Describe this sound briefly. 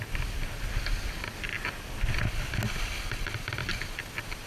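Skis swishing and sliding through deep powder snow, with a low wind rumble on the helmet microphone and scattered short clicks and knocks.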